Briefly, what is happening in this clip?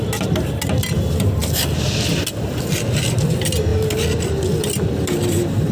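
Two flat metal spatulas chopping and scraping ice cream mix on a steel cold plate: a fast, irregular run of metal clicks and taps.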